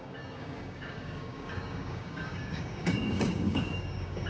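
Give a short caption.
Diesel train running with a steady low engine rumble while its wheels clack in bursts over the rail joints.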